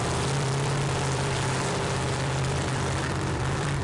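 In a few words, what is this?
drag car engine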